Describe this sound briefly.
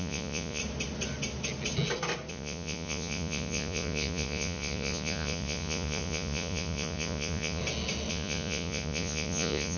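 Long-reach excavator's diesel engine idling steadily, heard from inside the cab.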